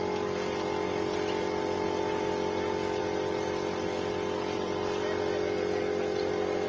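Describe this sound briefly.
An engine running steadily at a constant speed, an even hum that neither rises nor falls.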